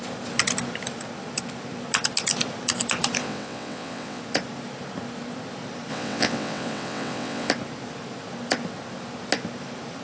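Computer keyboard typing in two short runs of quick keystrokes, then single mouse clicks about a second or two apart, five in all.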